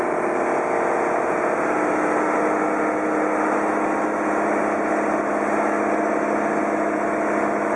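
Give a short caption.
Menarini 201/2 city bus under way, heard inside the passenger cabin.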